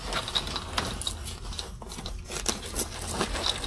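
Small crunches, clicks and scrapes of things being handled, over a low steady hum.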